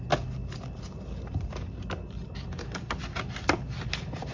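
Paper banknotes rustling and snapping as a stack of bills is handled and slid into a cash envelope, with several short crisp clicks scattered through.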